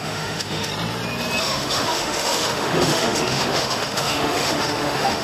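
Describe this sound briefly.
Diesel engine of heavy earthmoving machinery running steadily.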